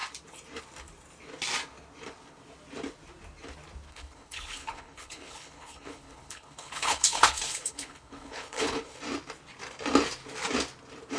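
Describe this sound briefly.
Close-miked crunching of refrozen shaved ice being bitten and chewed, in irregular crackly bites, with the ice scraping and clinking against a stainless steel bowl.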